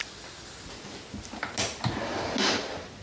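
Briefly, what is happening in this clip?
GE QuietPower 3 dishwasher being opened and taken apart by hand: the door opens.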